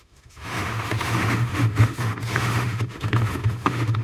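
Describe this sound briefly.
Hard paradichlorobenzene mothball tablets clattering and clinking against each other as gloved hands scoop and sift them.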